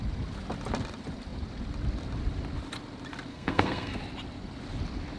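Wind buffeting the microphone on an open boat, with a few knocks and scrapes as a wire lobster trap is worked across the boat's gunwale. The sharpest knock comes about three and a half seconds in.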